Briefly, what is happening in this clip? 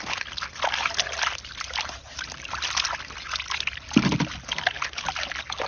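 Water splashing and dripping in a stainless-steel basin as hands scrub and turn halved green papaya and cucumbers in it, in irregular short splashes.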